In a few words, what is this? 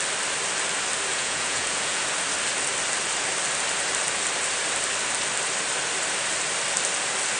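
rain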